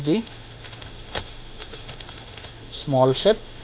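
Computer keyboard and mouse clicks, scattered and irregular, with a few words spoken at the start and again about three seconds in.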